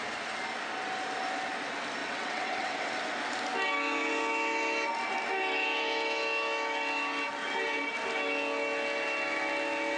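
Lionel O-gauge model of the Southern Pacific heritage diesel #1865 running on three-rail track with a steady rolling noise; about three and a half seconds in, its onboard sound system sounds the horn in three long blasts.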